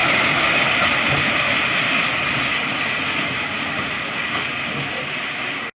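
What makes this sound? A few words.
roller coaster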